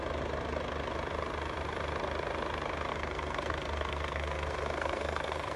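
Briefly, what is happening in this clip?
Medical (MedEvac) helicopter in flight.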